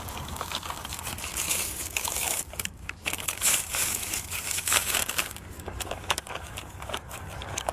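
Plastic packet of dry groundbait crinkling and rustling as it is handled over a bait bucket, in irregular crackles.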